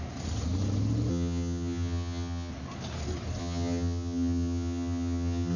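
Lifted small pickup truck's engine revving up and easing off in turns as it crawls up a steep dirt bank under load, with the revs climbing highest near the end.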